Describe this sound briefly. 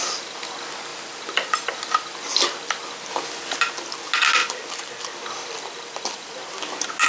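Mouth sounds of a person eating chicken biryani by hand.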